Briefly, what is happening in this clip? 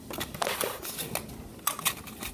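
Paper crinkling and rustling, with scattered small clicks and taps, as a hand handles a small paper pizza-box prop and plastic toy figures.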